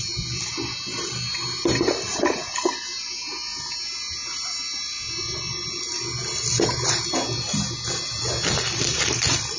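Plastic food containers, lids and a bottle being handled and set down, giving a few sharp knocks and clicks over a faint steady hiss.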